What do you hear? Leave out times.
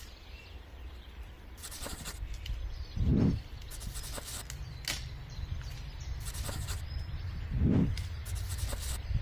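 Irregular scraping and sharp knocks from hands-on work with wood and tools.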